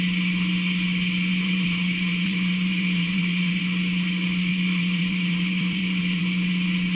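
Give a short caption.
A steady low hum with a fainter high hiss above it, unchanging throughout.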